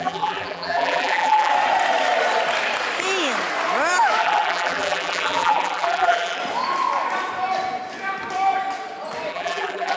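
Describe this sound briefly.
Basketball game in a large gym: the ball being dribbled on the hardwood court, sneakers squeaking and spectators talking and shouting, echoing in the hall.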